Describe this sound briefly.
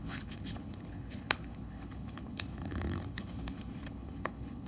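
A sheet of origami paper being handled, folded and creased by fingers: faint scattered crinkles and sharp little paper clicks over a low steady background hum.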